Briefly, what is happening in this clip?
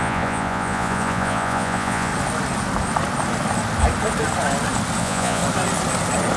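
Background chatter of people talking over steady outdoor noise.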